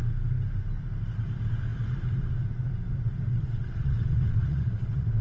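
An Isuzu 4x4's engine running steadily at low revs, a low even engine note.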